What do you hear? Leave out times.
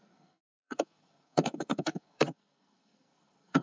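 Computer keyboard keystrokes: single key taps with gaps.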